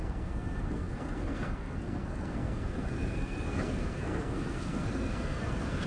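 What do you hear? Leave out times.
City street traffic: a steady, loud rumble of passing vehicles.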